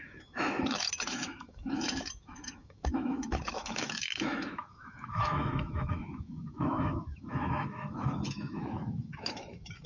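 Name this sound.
rock climber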